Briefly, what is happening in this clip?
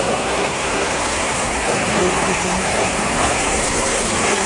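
The Gave de Pau in flood: a swollen river's fast water rushing past in a steady, unbroken noise.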